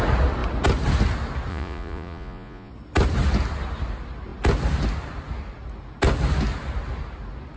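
Large aerial firework shells bursting overhead: five sharp booms a second or two apart, each followed by a rolling rumble that dies away.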